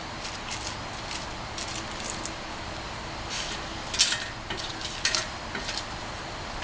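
Long wooden cooking chopsticks tapping and clicking against a black enamel plate as pieces of tempura are set down on it: scattered light clicks, with two sharper taps about four and five seconds in.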